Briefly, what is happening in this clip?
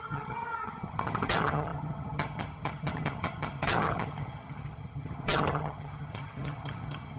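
Paintball marker fire.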